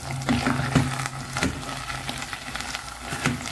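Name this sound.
stirring food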